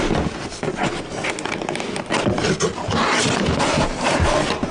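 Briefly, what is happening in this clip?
Cardboard box being opened by hand: flaps scraping and rustling against each other, with irregular sharp clicks and taps.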